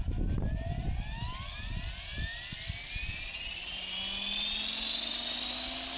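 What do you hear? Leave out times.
Align T-Rex 500E electric RC helicopter spooling up.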